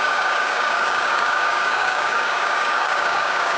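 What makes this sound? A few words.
milling machine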